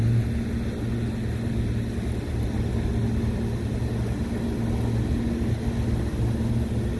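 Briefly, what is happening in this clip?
Motorboat engine running steadily at low speed, a low, even drone.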